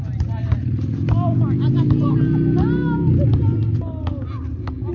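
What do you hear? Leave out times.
Scattered voices of volleyball players calling out across an outdoor court. A vehicle passes early on.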